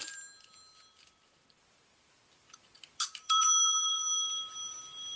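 Twin brass gongs of an old telephone bell ringer. A handling clatter with a faint ring comes near the start. A little before three and a half seconds in there are a few quick strikes, then a clear bell tone that lingers and slowly fades.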